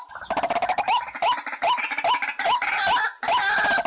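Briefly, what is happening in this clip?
White-breasted waterhens calling.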